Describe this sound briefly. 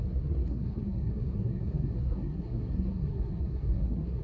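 Cabin rumble of an Airbus A320 taxiing, its jet engines and airframe running steadily at low power, with a steady hum that sinks slightly in pitch.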